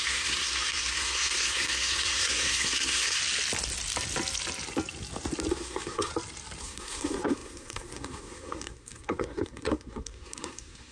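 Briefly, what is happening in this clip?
Red mullet frying in hot oil in a pan over a wood fire.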